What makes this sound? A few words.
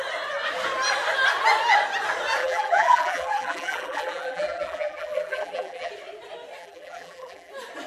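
laughter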